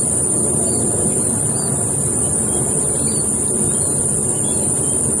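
Wind buffeting the microphone as a steady low rumble, over a steady high-pitched insect drone, with a few faint short chirps.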